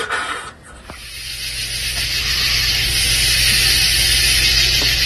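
A faint steady hiss over a low hum comes in about half a second in, after a brief near-silence, with a short buzzy tone near the end.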